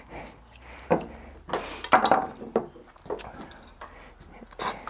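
A few scattered light knocks and clicks of butcher's tools on a wooden cutting board, as a knife is laid down and a bow-frame bone saw is set against the shank.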